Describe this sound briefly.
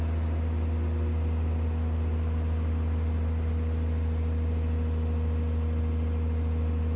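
XCMG truck crane's diesel engine running with a steady low hum.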